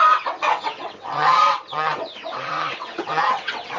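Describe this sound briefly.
A flock of farm poultry clucking and calling, many short overlapping calls one after another throughout.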